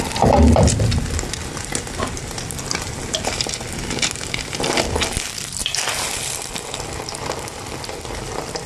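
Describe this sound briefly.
Egg-dipped bread sizzling in hot oil in a nonstick frying pan, a steady fine crackle.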